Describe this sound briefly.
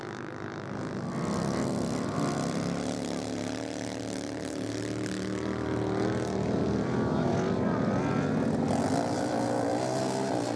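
Several racing motorcycle engines revving up and down as the bikes pass.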